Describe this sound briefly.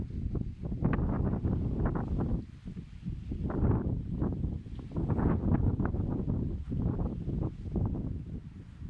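Strong wind buffeting the phone's microphone in uneven gusts: a low rumbling noise that swells and drops.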